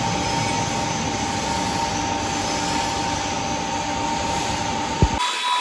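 Steady running noise of workshop machinery with a constant whine. A sharp click comes near the end, and then the sound changes abruptly to a quieter background with thin high whines.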